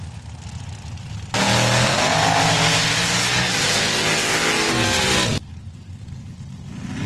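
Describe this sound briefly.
High-powered off-road racing engines at full throttle.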